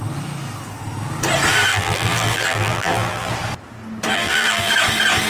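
Royal Enfield Classic 350 single-cylinder engine cranked on its electric starter in two tries of about two seconds each, firing in uneven pulses without staying running. It is typical of the bike dying right after starting, which the mechanic puts down to a bad spark plug.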